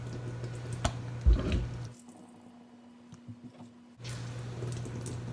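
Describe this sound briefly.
Boiled komatsuna being squeezed by hand over a bowl: faint wet squishes and drips over a steady low hum.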